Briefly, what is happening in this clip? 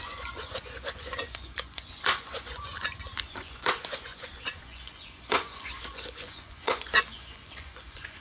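Cleaver chopping water snake into pieces on a round wooden chopping block.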